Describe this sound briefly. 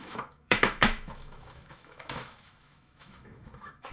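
An Upper Deck The Cup hockey card tin being unwrapped and opened by hand: packaging tearing and crinkling, with irregular knocks, scrapes and clanks of the metal tin and its lid.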